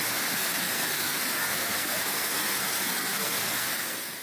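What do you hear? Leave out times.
Steady, loud rush of water from the arching jets of a walk-through fountain tunnel, heard from inside the tunnel as the water splashes down on both sides.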